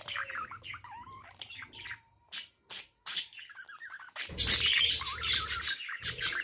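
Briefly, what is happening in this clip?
Budgerigar warbling and chattering at its reflection in a toy mirror: a continual stream of chirps, short whistles and quick clicks.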